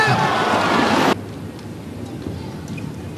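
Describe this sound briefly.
Badminton rallies in an arena: sharp cracks of rackets hitting the shuttlecock and brief squeaks of shoes on the court.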